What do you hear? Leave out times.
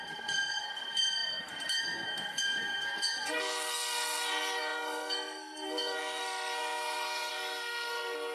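Canadian National diesel freight locomotive's air horn sounding three long chord blasts.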